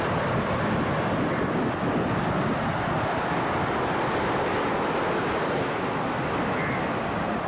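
Surf breaking on a sandy beach, a steady loud rush of waves mixed with wind blowing on the microphone.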